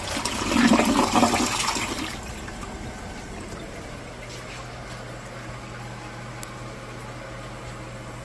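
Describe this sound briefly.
Briggs Altima toilet flushing.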